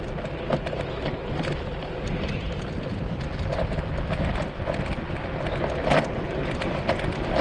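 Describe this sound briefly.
Outdoor street ambience: a steady low rumble with scattered clicks and knocks, and a few brief high chirps.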